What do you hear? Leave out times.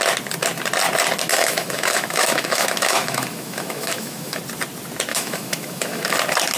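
Plastic 3x3 Rubik's Cube being turned fast during a speed solve: rapid clicking and clacking of the layers, in quick bursts of turns with short pauses between them.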